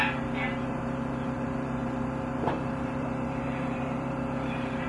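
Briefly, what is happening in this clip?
Steady mechanical drone made of several constant tones.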